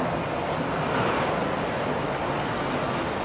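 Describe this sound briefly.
Steady rush of river water with wind noise, swelling gently a few times, over a faint low hum.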